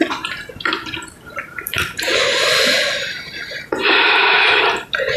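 A person breathing hard in and out through the mouth after eating hot chili sambal, three long breaths following a few faint clicks. The breathing is the reaction to the sambal's heat.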